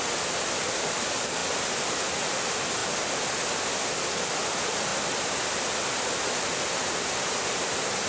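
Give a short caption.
Loud, steady rush of whitewater rapids and small cascades pouring over boulders and rock ledges in a mountain river.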